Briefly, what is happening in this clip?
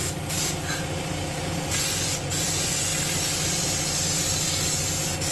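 Air-fed underbody spray gun spraying bed liner from a can in a steady loud hiss, the hiss breaking off briefly now and then as the trigger is let go, over a steady low hum.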